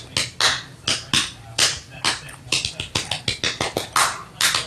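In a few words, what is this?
clicks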